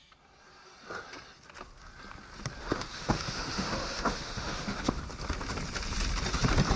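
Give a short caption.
Mountain bike riding a dirt trail: a steady rush of tyre and riding noise, full of rattles and knocks from the bike going over rough ground.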